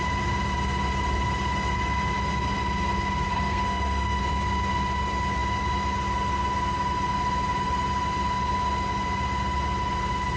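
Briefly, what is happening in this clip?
Helicopter engine and rotor noise heard from inside the cabin in flight: a steady low rumble with a steady high whine over it, unchanged as the helicopter banks.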